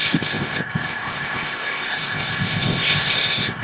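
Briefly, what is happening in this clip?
Lathe gouge cutting a spinning areca palm stump: a steady scraping, shaving hiss of the tool on the turning wood over a steady machine whine.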